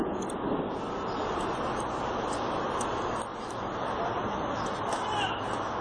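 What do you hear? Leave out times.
Steady hum of road traffic.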